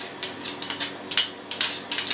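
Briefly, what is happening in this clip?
Knife blade scraping and tapping against a metal garlic press, clearing crushed garlic into a plastic jug.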